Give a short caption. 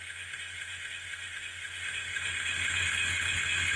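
Recorded boat-engine running sound from a Beier RC sound module, played through a 60 W subwoofer speaker.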